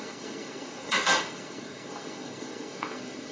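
Two quick metallic clanks close together about a second in, as a tin can and a can opener are handled; otherwise only faint room noise.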